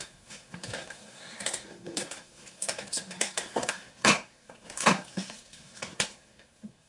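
Irregular clicks, taps and light clatter of objects being handled on a desk, with soft rustling between, dying away near the end.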